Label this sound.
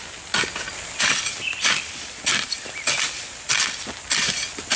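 hoe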